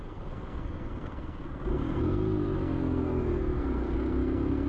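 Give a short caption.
Aprilia RS 125's single-cylinder four-stroke engine running under way, with wind and road noise.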